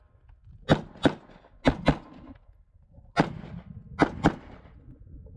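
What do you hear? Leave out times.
Pistol shots fired mostly in quick pairs (double-taps), many pairs in a row with short pauses between them, as the shooter moves through a timed course of fire.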